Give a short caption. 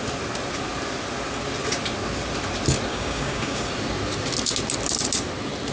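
Small sharp clicks and taps from hands working on an opened smartphone.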